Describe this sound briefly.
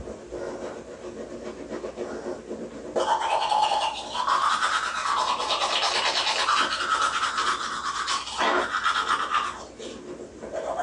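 Toothbrush scrubbing teeth in quick, faint strokes.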